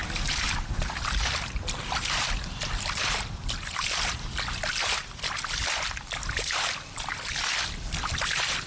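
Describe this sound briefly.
Shallow muddy water splashing and sloshing irregularly as hands and legs work through it while catching fish by hand, with a low rumble underneath.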